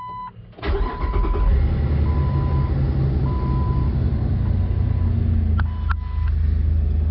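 2004 Jeep Wrangler's 4.0-litre straight-six starting quickly about half a second in and settling into a steady idle, now that the broken camshaft sensor and synchronizer have been replaced. A dash warning chime beeps once, then repeats about every second over the engine.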